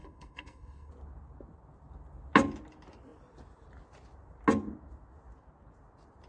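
Two sharp metal clunks about two seconds apart, each with a short ring, with light clicks of handling before them. They come from working the Bonser auto truck's refitted gearbox while shifting it into neutral.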